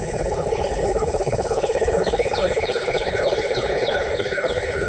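Animal calls: a steady, fast-pulsing trill, joined about two seconds in by a run of quick repeated chirps, about three a second.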